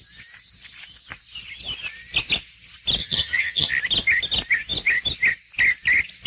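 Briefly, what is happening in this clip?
A voice calls out in a long held shout.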